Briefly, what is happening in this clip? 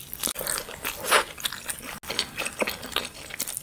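Close-miked eating: bites into burritos and steady chewing, with many small crunchy clicks and crackles throughout.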